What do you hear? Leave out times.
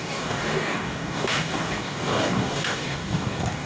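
Near-quiet room with a few faint, scattered clicks and light taps, about half a dozen, over a faint low hum.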